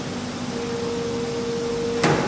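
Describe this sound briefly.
Microwave oven door endurance tester cycling a drop-down microwave door.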